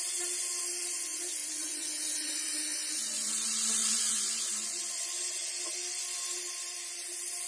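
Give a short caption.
Handheld power tool spinning a wire brush wheel against a cast aluminium block, cleaning up the casting's surface: a steady motor whine with the scratch of the wire bristles.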